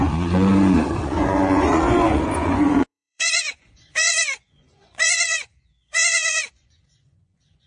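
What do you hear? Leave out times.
A cow mooing: a long, low, drawn-out call.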